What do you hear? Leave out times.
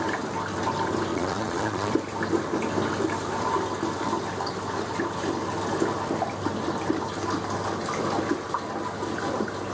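Steady, even sound of running water.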